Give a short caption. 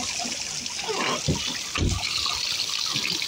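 Thin streams of water pouring from stainless-steel spouts onto metal grates and into a concrete trough: a faint, steady trickle.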